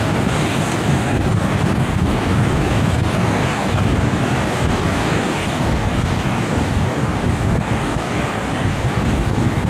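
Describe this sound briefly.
Ocean surf breaking, with foaming whitewater washing up the shore, and wind buffeting the microphone.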